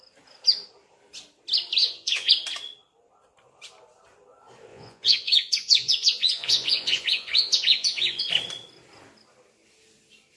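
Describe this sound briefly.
Young bar-winged prinia (ciblek), a juvenile just beginning to sing: short high chirps.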